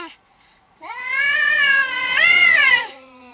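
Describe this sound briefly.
Two domestic cats caterwauling at each other in a fight standoff: a string of long, wavering yowls that rise and fall in pitch, one after another with short pauses between.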